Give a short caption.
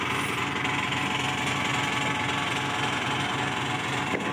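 Engine of a TCM 3.5-ton forklift running steadily.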